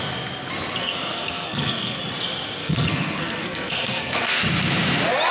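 Badminton rally: sharp racket hits on the shuttlecock and short squeaks of shoes on the wooden court. About a second before the end, the hall fills with applause and a long held cheer as the rally ends.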